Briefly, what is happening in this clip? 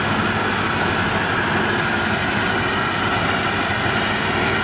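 World WD102PRO rice combine harvester running steadily as it cuts and threshes rice, with a high whine that wavers in pitch over its engine and machinery noise.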